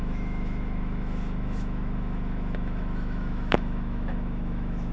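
Steady low mechanical hum with a single sharp click a little past the middle.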